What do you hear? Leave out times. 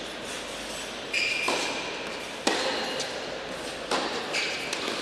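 Scattered sharp knocks of tennis balls and a couple of short shoe squeaks echoing in an indoor tennis hall.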